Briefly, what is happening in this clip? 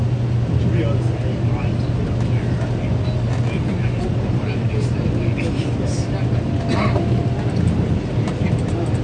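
Electric commuter train with a Toshiba IGBT VVVF traction inverter, heard from inside the car: the traction motors whine in a tone that climbs slowly as the train gathers speed. Under it runs a steady low rumble of the wheels on the rails, with scattered clicks.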